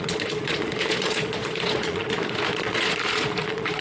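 Plastic wrapping crinkling and rustling as a graphics card and its parts are handled and lifted out of a foam-lined box: an irregular run of small crackles and clicks, loudest about two and a half seconds in.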